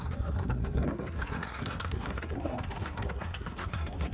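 Speedboat engine running: a deep, steady rumble, with a rush of wind and water noise over it.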